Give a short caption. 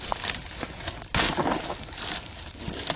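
Cardboard carton being torn open and crumpled by hand: a series of sharp rips and crackles.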